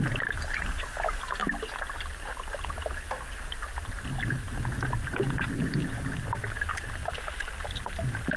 Ventspils, Latvia, hydrophone near promenade
Underwater listening in some kind of basin near promenade